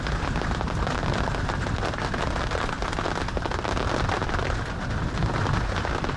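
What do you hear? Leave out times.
Heavy night rain falling steadily, a dense patter of many separate drop hits.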